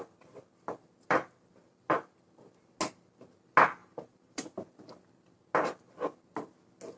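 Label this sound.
spatula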